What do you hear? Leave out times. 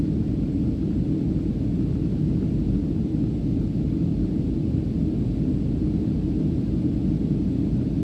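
Jet airliner cabin noise in flight: a steady, loud low rumble of engines and rushing air, heard inside the cabin at a window seat.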